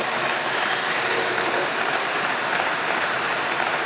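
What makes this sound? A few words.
model train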